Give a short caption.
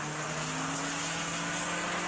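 BMW E46 Compact rally car driven hard: the engine revs rise and fall over and over as it accelerates, shifts and brakes for corners, over a steady hiss of tyres throwing spray on wet tarmac.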